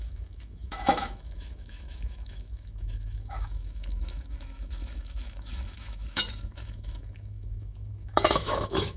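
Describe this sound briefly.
A knife cutting green peppers over a metal bowl.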